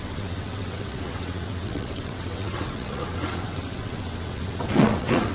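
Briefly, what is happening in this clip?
A steady low hum of shop machinery.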